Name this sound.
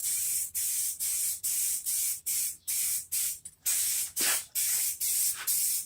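spray paint can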